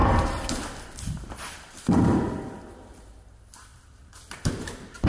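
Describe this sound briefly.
Heavy atlas stones landing on the floor after being taken over a wooden bar: a run of loud thuds, each ringing briefly in the metal shed.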